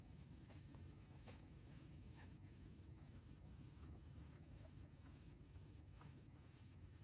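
Insects chirping steadily in a high-pitched rhythmic trill, about two pulses a second.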